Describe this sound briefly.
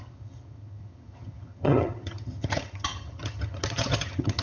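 Cutlery clinking and scraping on ceramic dinner plates.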